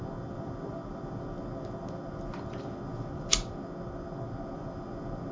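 A few faint clicks, then one sharp click a little before three and a half seconds in, over a steady low hum.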